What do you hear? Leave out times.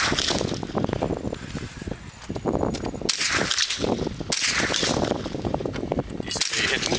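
Steady wind rumble on the microphone.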